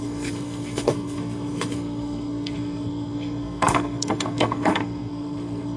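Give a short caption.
Eggs being set one by one into a clear plastic egg container: scattered light clicks and taps of eggshell against plastic, a few at a time, over a steady hum.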